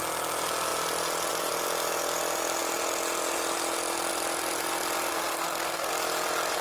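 Mollar 12-volt cordless impact driver hammering steadily, loud and level, as it drives a screw into wood.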